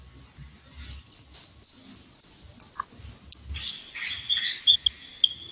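Metal singing bowl rubbed around its rim: a thin high ringing tone with bright, irregular chattering ticks. About three and a half seconds in it drops to a lower ringing tone that grows louder toward the end.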